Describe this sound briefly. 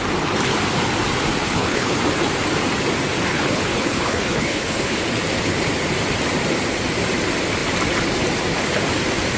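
River water rushing steadily.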